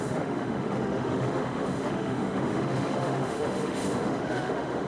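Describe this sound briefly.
R142 subway train pulling out of the station and running along the platform track, its motors and wheels on the rails loud and steady.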